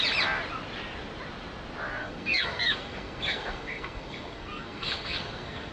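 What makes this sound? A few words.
bird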